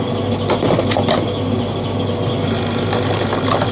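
A few light clicks and taps of makeup containers being handled while searching for a foundation bottle, over a faint steady low hum.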